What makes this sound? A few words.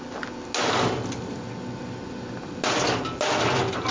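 sheet metal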